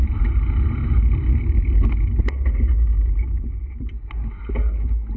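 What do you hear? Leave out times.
Loud wind rumble buffeting the microphone of an action camera on a moving mountain bike, with the bike and camera rattling in quick knocks over the bumps of a dirt trail.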